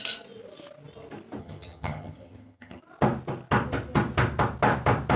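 A quick, even run of sharp clicks, about five a second, starting a little past halfway.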